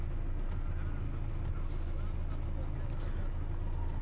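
Steady low rumble of a car's engine and running noise heard from inside the cabin.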